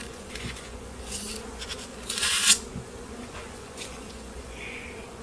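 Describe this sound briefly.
Honeybee colony buzzing steadily in an open hive.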